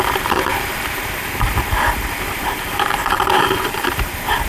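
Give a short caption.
Airflow rushing over an action camera's microphone in flight.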